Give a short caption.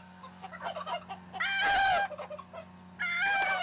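Black domestic tom turkey gobbling over and over.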